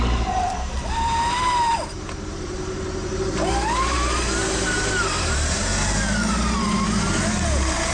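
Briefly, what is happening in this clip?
Off-road 4x4 engine and drivetrain working on a trail, with a whine that rises and falls repeatedly in pitch as the throttle varies.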